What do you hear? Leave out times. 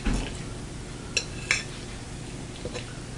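A metal fork clinking against a ceramic plate.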